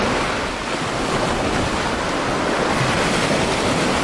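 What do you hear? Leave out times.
Small waves breaking and washing up a sandy beach.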